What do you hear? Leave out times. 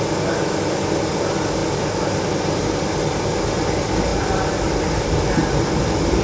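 Steady hum and whir inside a Moscow monorail car, its equipment running while it stands at the platform with doors closed.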